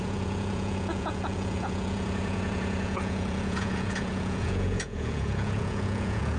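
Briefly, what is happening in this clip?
Kubota engine running steadily while the machine pulls on a cable rigged to a hung-up tree.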